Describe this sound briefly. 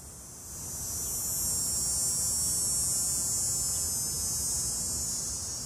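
Cicada calling.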